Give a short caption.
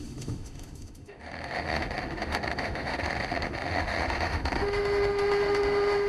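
Road and engine noise inside a moving car on a snowy street.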